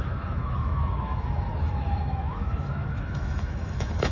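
Distant emergency siren wailing: one tone falls slowly for about two and a half seconds, then swings quickly back up, over a steady low rumble. Near the end comes one sharp smack, a padded foam weapon striking.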